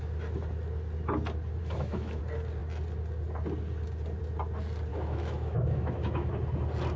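Deck-work sounds of hoisting sail on a schooner: scattered knocks and creaks of lines and rigging, with a sharp knock about a second in and a louder, deeper thump about five and a half seconds in, over a steady low hum.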